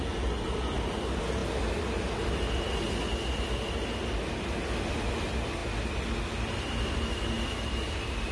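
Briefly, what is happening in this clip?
New York City subway train rumbling through the station.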